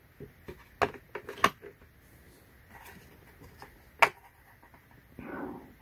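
Steel Torx bit sockets clicking against one another and against a moulded plastic case as they are picked up and set into its slots: a few sharp separate clicks, the loudest about three and a half seconds in.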